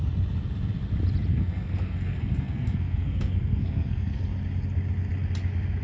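A steady low rumble with a few light clicks scattered through it.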